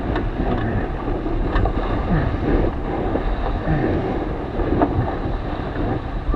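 Water rushing and splashing past the hull of an RS600FF sailing dinghy moving at speed, with wind buffeting the microphone. A few short knocks are heard through it.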